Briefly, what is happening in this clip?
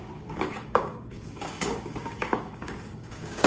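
Plastic cling wrap being pulled from its cardboard box and handled, giving a few scattered crinkles and clicks.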